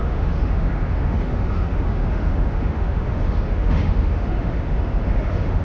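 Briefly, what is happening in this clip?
Steady low rumble throughout, with short faint high chirps scattered over it.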